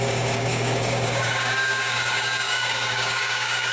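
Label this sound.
bandsaw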